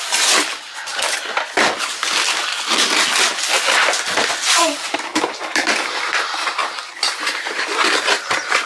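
Cardboard box being handled and pulled open by hand: an irregular run of crackles, taps and scrapes of cardboard.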